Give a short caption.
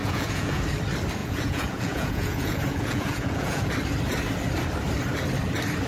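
Freight train of Talbot-type hopper wagons rolling steadily past, wheels clattering over the rail joints in a continuous stream of clicks over a rumble, with a steady low hum.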